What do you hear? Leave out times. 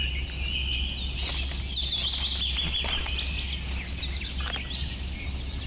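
Ospreys at the nest calling.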